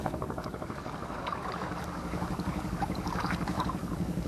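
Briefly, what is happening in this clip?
A steady, low engine drone from a boat, with wind and water noise on the microphone.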